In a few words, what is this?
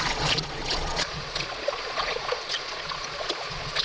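river water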